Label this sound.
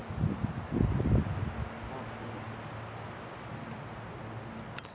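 wind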